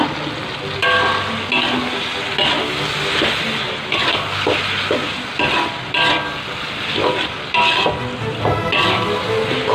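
Metal spatula scraping and clanking against an aluminium wok while food is stir-fried, over a steady sizzle. The clanks ring briefly and come about one or two a second from about a second in.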